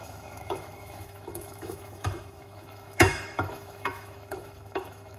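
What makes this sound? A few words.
wooden spoon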